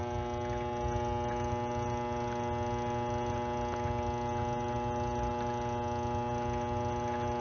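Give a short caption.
Grizzly G0765 mini lathe running at low speed with a 5C collet chuck on the spindle: a steady motor and drive hum made of several fixed tones over a low rumble.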